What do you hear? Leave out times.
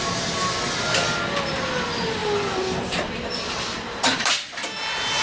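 Tram interior at a stop.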